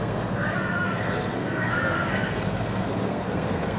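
A crow cawing twice, about a second apart, each call a short arched caw, with faint high chirps of small birds over a steady outdoor background hiss.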